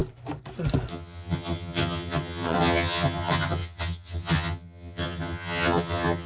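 Clear plastic rods being drawn out of a cardboard box and set down on a desk, rubbing and clacking against the cardboard and each other in irregular scrapes and knocks, the loudest about two and a half seconds in.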